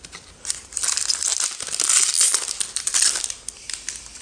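Plastic or foil trading card pack wrapper crinkling and tearing as it is ripped open. A dense crackle starts about a second in and dies away after about three and a half seconds.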